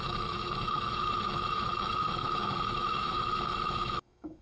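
Atlas drill press running at its slowed speed of about 330 RPM, a half-inch bit cutting through quarter-inch steel plate: a steady running sound with a high whine. It cuts off suddenly near the end, followed by a faint click or two.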